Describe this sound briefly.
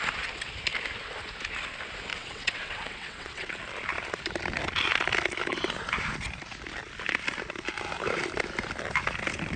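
Nordic touring skate blades gliding and scraping over natural lake ice, a steady rushing hiss broken by many short clicks and crackles.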